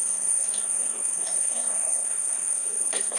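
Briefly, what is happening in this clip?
A steel spoon stirring watery masala in a clay pot, giving a few light clicks and scrapes against the pot, over a steady high-pitched whine.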